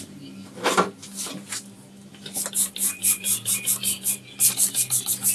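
Dishes being washed in a sink: a single scrape about a second in, then rapid, even scrubbing strokes, about five a second, from halfway through.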